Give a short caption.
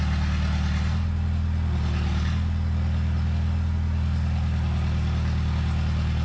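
Rebuilt diesel engine of a Komatsu PC60-5 mini excavator running steadily at idle, with a few short knocks and clatters over it.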